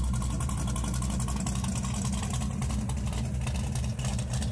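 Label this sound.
car engine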